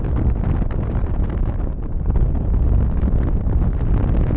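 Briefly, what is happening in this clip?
Motorcycle riding at speed, heard from the rider's helmet camera: heavy wind rush on the microphone over the engine's running drone.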